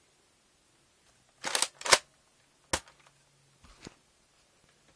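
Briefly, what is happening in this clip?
Handling noise: a series of sharp clicks and knocks as objects are moved and fitted together. A few light ticks come first.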